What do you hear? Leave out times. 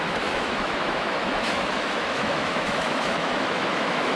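Shallow rocky creek rushing over stones in riffles, a steady, unbroken wash of moving water.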